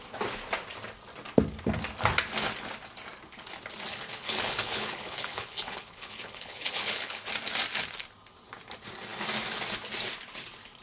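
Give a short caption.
Plastic grocery packaging crinkling and a fabric shopping bag rustling as groceries are unpacked onto a kitchen counter, with knocks as items are set down.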